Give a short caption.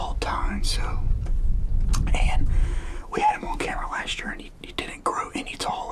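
A man whispering, with a low rumble coming and going beneath it.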